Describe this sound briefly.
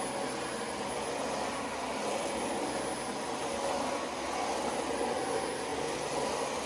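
Vacuum cleaner running steadily.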